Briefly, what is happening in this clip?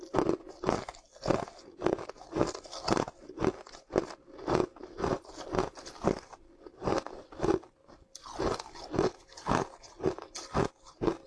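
Close-up crunching of hard sweetened ice being bitten and chewed.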